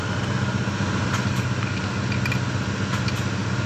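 An engine running steadily at idle, a low even hum, with a few faint metallic clicks of a wrench on diesel injector fuel-line fittings.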